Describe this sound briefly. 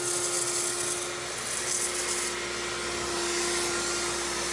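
Hoover Dial-A-Matic U6039 upright vacuum's clean-air motor running steadily, drawing air through the hose and crevice tool: a constant motor hum over a rush of air.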